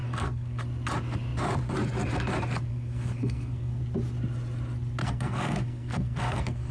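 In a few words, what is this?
drum carder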